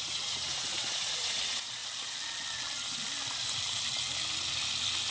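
Whole galunggong (round scad) deep-frying in a wok of hot oil over a charcoal stove: a steady, dense sizzle.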